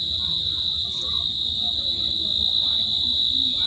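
A steady high-pitched tone that does not waver, over faint background voices and a low hum.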